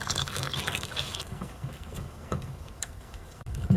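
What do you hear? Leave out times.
Milk poured from a carton into a steel bowl.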